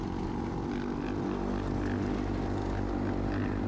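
Dirt bike engine running steadily at cruising speed, heard from on board the moving bike, with a low, even drone throughout.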